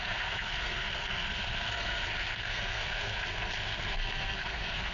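Small rocky creek trickling and splashing over stones, a steady flow of water.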